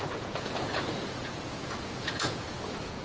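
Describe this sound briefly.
Sharp metal clicks from a homemade screw jack's ratchet as its welded handle is swung by hand. There are about eight clicks at uneven intervals, a couple of them in quick pairs.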